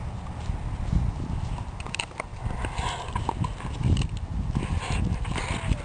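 An English Pointer biting and chewing a wooden stick: irregular clicks and crunches of teeth on wood, thickening from about two seconds in, over a steady low rumble.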